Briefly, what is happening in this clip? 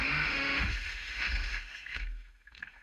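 Traxxas Spartan RC boat's electric motor whining at high speed over rushing water.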